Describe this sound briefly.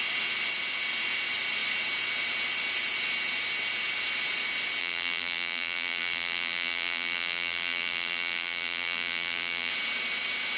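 Star SA-16R CNC Swiss-type sliding-headstock lathe running: a steady whine of several high-pitched tones over a hiss, unchanging throughout.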